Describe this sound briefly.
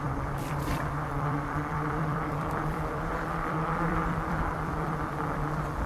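Fat-tyre bicycle rolling along a wet paved road: a steady buzzing hum under a rush of tyre and wind noise.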